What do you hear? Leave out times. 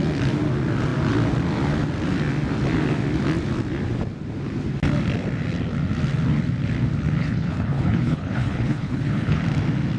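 Motocross bikes' engines revving as the riders race over the jump and past in a pack, the pitch rising and falling with the throttle.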